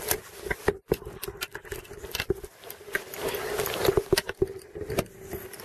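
Spinning reel being cranked by hand, winding in a line snagged on the bottom: a steady faint whir under repeated clicks, rattles and handling knocks close to the microphone.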